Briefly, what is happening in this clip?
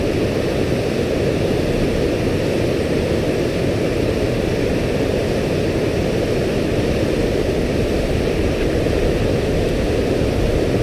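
Water pouring over a dam spillway: a steady rushing noise, heaviest in the low range, unbroken throughout.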